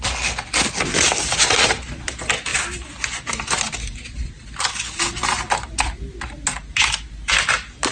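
Paper banknotes rustling and crinkling as they are handled and laid on a cash envelope, with many light clicks and taps. It is faint, with louder handling about one and a half seconds in and again near the end.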